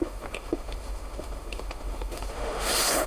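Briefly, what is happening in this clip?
Close-miked eating: loud slurps of hot-and-sour sweet potato glass noodles in spicy broth, several times, with wet chewing of whole boiled eggs and noodles between.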